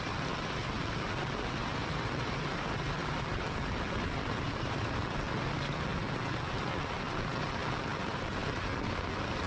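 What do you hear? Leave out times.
Heavy rain falling steadily on a paved road and the vegetation around it, a continuous hiss.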